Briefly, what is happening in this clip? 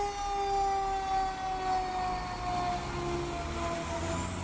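A heavy fire truck's diesel engine running loudly.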